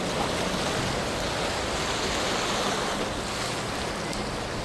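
Center-console boat's outboard engines running under way: a steady rush of water and wake over a faint low engine hum, with some wind on the microphone.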